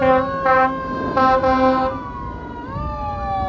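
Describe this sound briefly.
Sirens on fire trucks driving past, several at once, each wailing slowly up and down in pitch.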